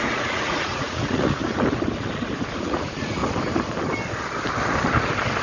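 Sea surf breaking and washing up a sandy beach in a steady rush, with wind buffeting the microphone.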